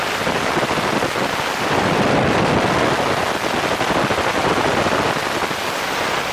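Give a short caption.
Skydiving freefall wind rushing over the camera's microphone: a loud, steady buffeting rush of air.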